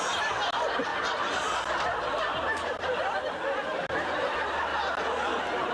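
Studio audience laughing in one long, unbroken wave of laughter after a punchline.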